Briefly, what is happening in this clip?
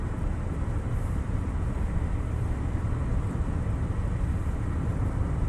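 Steady road noise inside a moving car's cabin at speed: a deep rumble of engine and tyres.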